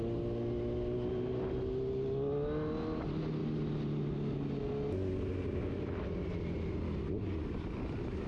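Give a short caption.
Motor vehicle engine under way: its revs rise and fall several times.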